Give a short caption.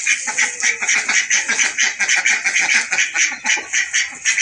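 Domestic ducks quacking in quick, repeated short calls as a mixed flock of ducks and chickens is fed grain.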